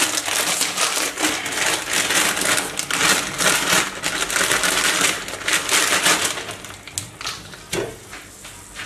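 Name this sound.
plastic packet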